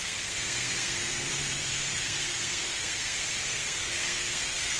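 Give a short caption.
Steady rush of falling water from a large indoor waterfall, an even hiss that does not change.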